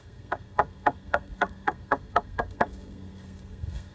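A quick, even series of about ten sharp knocks, roughly four a second, stopping about three seconds in.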